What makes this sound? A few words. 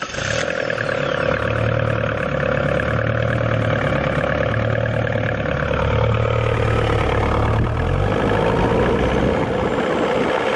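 diesel engine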